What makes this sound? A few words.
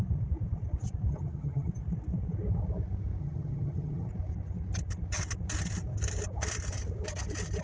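welder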